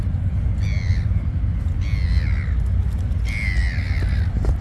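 A bird calling three times, about a second apart and then a longer gap, each call a short harsh caw falling in pitch, over a steady low rumble.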